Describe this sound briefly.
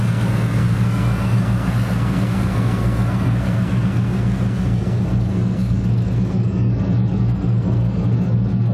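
A steady low engine drone with a constant hum.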